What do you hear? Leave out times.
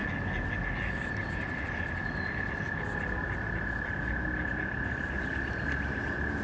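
A chorus of frogs trilling, one unbroken high trill held steady on a single pitch.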